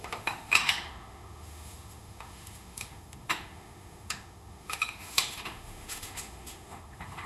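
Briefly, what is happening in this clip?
Hammer blows on the studs of a steel axle backing plate, driving the studs out.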